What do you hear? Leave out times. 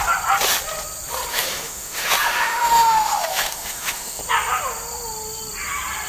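Footsteps crunching and brushing through dense undergrowth.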